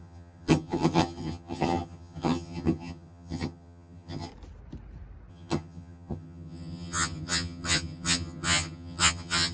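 A hand scraping and rubbing over the rough, weathered surfaces of an old boat: a string of short, irregular scrapes, busiest in the second half.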